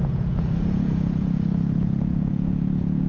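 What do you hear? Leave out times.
On-board sound of a Yamaha Taurus motorbike cruising at steady speed, its engine holding an even note that dips briefly a few times, over a heavy low rumble of wind and road noise.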